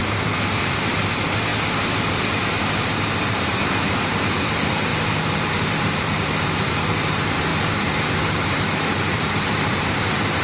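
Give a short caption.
Cessna light aircraft's piston engine and propeller droning steadily, heard from inside the cabin over a constant hiss of airflow, as the plane descends toward the runway.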